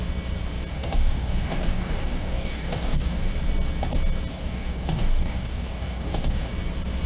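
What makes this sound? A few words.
computer mouse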